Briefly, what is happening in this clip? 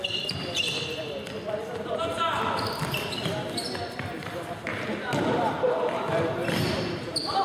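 Futsal match in a sports hall: players shouting to each other, echoing off the hall's walls, with the thuds of the ball being kicked and bouncing on the wooden floor.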